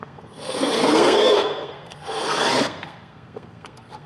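Milwaukee M18 Fuel cordless drill run in two short bursts, the first about a second long and the second shorter, its motor whine rising as it speeds up and falling as it slows. The drill is tightening a plastic container onto the hex bit driver in its chuck.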